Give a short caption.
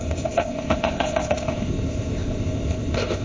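A few faint, light clinks and taps of kitchenware.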